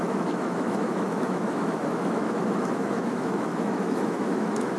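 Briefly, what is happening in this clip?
Steady rushing noise inside an airliner cabin in flight: engine and airflow noise.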